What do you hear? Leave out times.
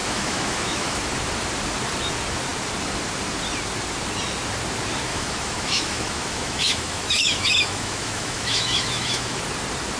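Steady outdoor noise with birds chirping now and then.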